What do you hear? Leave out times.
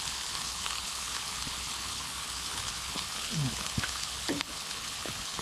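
Onions and mushrooms sizzling in butter in a frying pan over a campfire, with red wine just poured in. The sizzle is steady.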